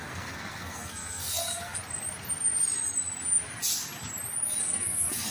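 Garbage truck's diesel engine running steadily as the truck pulls away down the street, with a few short air-brake hisses.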